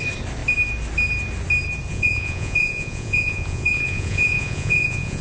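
CPR training cube giving a steady series of short, high beeps, about two a second, the pace for chest compressions, as hands press on it; a low rumble runs underneath.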